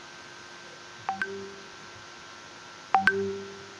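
A faint chime sounding twice, about two seconds apart and louder the second time: each is a quick double strike followed by a short ringing tone that fades away.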